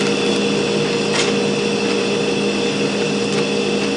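Steady low electrical hum of room tone, with a faint single click about one and a half seconds in.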